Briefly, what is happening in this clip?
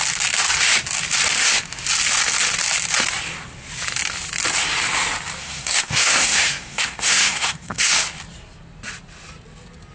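Dry sand-cement clumps crushed and crumbled between the hands, the loose grains pouring back onto a bed of dry sand with a dry, crackling hiss, handful after handful.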